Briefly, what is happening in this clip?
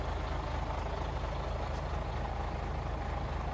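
Truck's diesel engine idling steadily, heard close up beside the loader crane.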